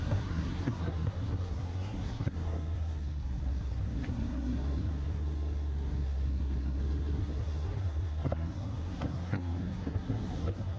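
Engine of a side-by-side off-road buggy running as it drives a rough dirt trail, its pitch rising through the middle and dropping back. The engine note sits over a heavy low rumble, with a few knocks and rattles from the bumps.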